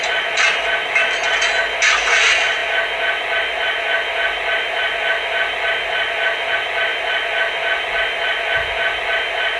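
Sound system of an MTH HO-scale SD70ACE model locomotive playing a diesel idle through its small onboard speaker: a steady hum with an even rhythmic pulse. Two short hisses come about a half and one and a half seconds in.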